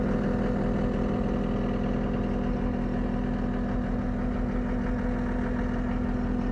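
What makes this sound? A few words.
engine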